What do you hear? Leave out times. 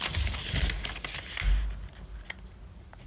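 Sheet of origami colour paper being folded along its diagonal and creased flat by hand.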